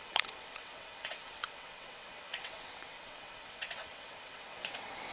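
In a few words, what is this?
computer mouse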